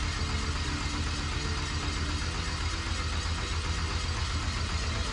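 2.4 L GM Ecotec four-cylinder being cranked over by the starter, turning steadily and evenly but never catching: a no-start even though it has oil pressure and fuel pressure.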